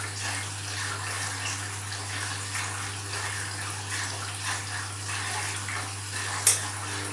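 Candy front-loading washing machine in its wash phase: the drum turns and wet laundry and water slosh inside over a steady low hum. One sharp click about two-thirds of the way through.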